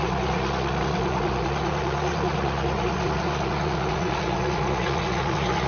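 Fishing boat's inboard engine running steadily at idle, a constant low drone with a steady hum.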